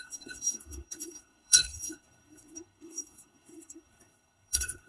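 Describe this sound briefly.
Three sharp clinks on a glass mixing bowl as hands and a plastic modak mould knock against its rim while dough is pressed into the mould.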